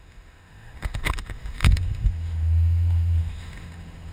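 A few sharp knocks, then a small watercraft's engine comes in a little over one and a half seconds in and runs with a low steady hum, loudest for about a second and a half before settling lower.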